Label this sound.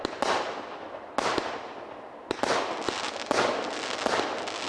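fireworks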